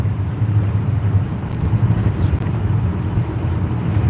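Car engine idling, a steady low rumble heard from inside the cabin.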